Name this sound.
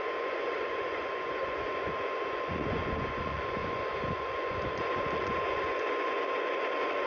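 weather radio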